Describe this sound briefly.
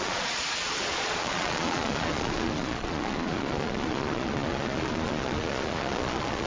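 Jet engine noise on an aircraft carrier flight deck: an F/A-18 fighter's engines at full power for a catapult launch, a loud, steady rushing noise.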